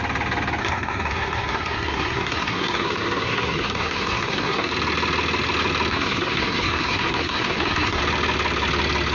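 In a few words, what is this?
tractor engine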